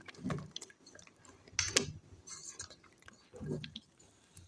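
Spatula stirring chicken pieces through the spiced liquid in a pot: quiet, wet squelching with scattered taps and scrapes. The sharpest comes about one and a half seconds in and another near the end.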